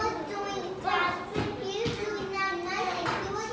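Young children's voices talking and chattering over one another.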